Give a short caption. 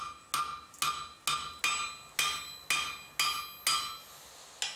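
Hand hammer striking hot steel bar stock on the horn of an anvil, bending it into a ring.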